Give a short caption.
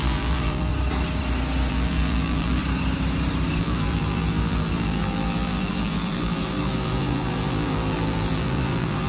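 An engine running steadily, a constant low drone.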